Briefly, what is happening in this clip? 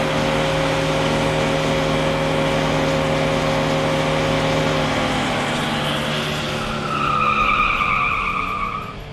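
Engine of a 1969 Yenko Nova, a 427 big-block V8, held at high, steady revs during a burnout while its rear tyres spin and smoke.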